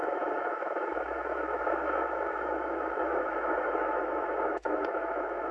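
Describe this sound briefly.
Steady FM static and hiss from a transceiver's speaker tuned to 27.405 MHz, the output of an 11-metre CB duplex repeater, with no voice coming through clearly.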